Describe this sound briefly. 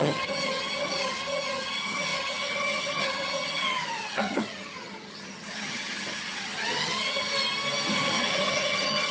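An electric motor whining steadily with a slight waver.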